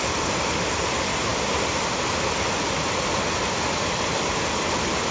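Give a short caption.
Steady rushing of a small mountain creek spilling in short cascades over boulders and fallen logs.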